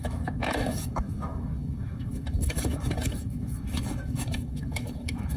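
Light clicks and rustles of hands working on metal and plastic parts under a brake lathe, faint and scattered, with one sharper click about half a second in.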